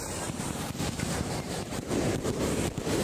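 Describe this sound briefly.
Ground fountain fireworks spraying sparks: a continuous rushing hiss with many irregular sharp pops and crackles.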